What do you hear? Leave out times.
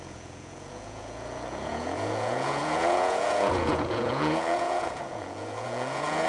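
Ferrari 599 GTB's naturally aspirated 6.0-litre V12, on factory exhaust, running on a chassis dyno. It revs up and drops back several times as it is taken up through the gears.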